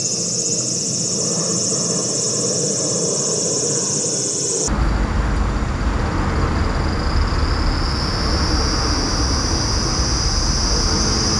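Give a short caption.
A steady chorus of insects in the garden, a continuous high-pitched shrill.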